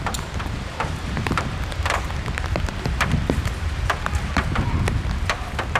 raindrops, time, repetition, as a fire sound